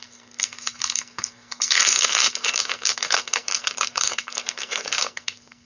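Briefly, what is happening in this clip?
Small clear plastic resealable bag crinkling as it is handled and pulled open. Scattered clicks come first.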